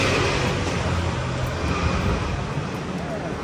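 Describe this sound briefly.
Street traffic noise.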